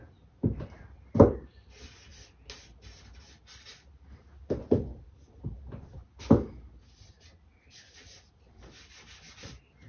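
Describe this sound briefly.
Charcoal being stroked and rubbed on drawing paper on an easel: stretches of dry rubbing hiss.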